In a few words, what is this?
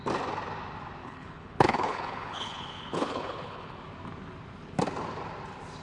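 tennis ball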